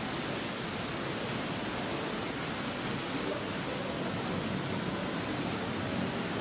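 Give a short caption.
Steady, even rushing noise, the constant background of the crocodile enclosure; the crocodile lying still makes no sound.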